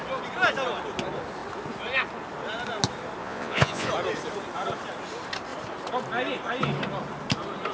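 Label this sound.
football kick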